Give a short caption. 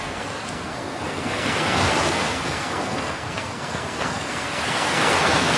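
Ocean surf.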